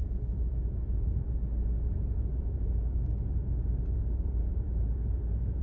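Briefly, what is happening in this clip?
Steady road and tyre rumble with engine hum from a car cruising at highway speed, heard from inside the cabin.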